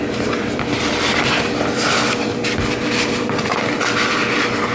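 Cardstock cards and paper rustling and sliding against each other as a stack of photo cards is shuffled and tucked into a paper pocket, with a few light taps and clicks between about three and four seconds in.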